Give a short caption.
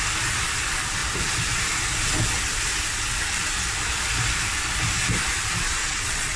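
Minced meat frying in oil in a non-stick pan, a steady sizzle now that its cooking water has dried off, while a wooden spatula stirs in the ground spices, knocking and scraping against the pan now and then.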